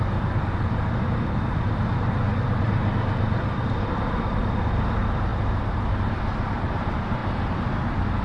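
Steady low rumble with a hiss over it, and a faint thin high whine that fades out about halfway through.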